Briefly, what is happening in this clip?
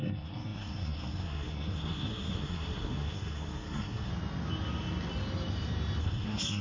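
A steady low outdoor rumble throughout.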